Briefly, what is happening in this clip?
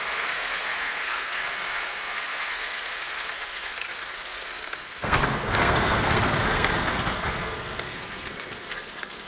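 Large choir imitating a rainstorm with body percussion.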